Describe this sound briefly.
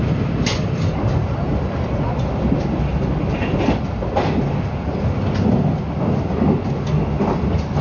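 Twilight Express sleeper train running, heard from inside the coach: a steady rumble with scattered clicks of the wheels over rail joints.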